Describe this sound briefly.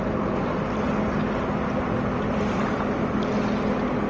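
Distant engine drone of the ferry MV Salish Orca: a steady low hum with a fainter higher steady tone, getting slightly louder as the ship approaches. A few short clicks sound over it.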